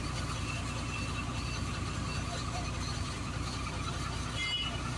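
Diesel engine of a trailer truck running steadily, heard from inside the cab as a low rumble. A short high-pitched tone sounds about four and a half seconds in.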